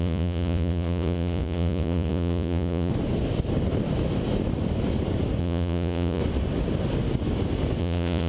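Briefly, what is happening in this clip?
Steady wind rush buffeting the microphone of a camera riding on a fast downhill skateboard, mixed with the continuous rumble of skateboard wheels rolling on asphalt.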